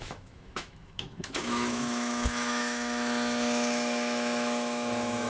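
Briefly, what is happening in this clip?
Handling clicks and rustles of wire and metal.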